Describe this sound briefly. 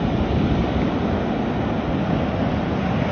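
Heavy Atlantic surf breaking over rocks and washing up a beach: a continuous rush of waves that swells a little louder after the midpoint.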